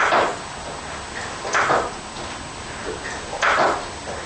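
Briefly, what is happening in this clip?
A 1967 VW Beetle's brake pedal is pumped over and over to bleed the brakes, with a short sound on each stroke.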